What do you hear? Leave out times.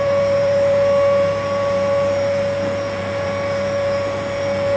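Steady electric whine with a low hum underneath from the mast drive of a Jungheinrich EKS 312 order picker as its raised operator platform is lowered.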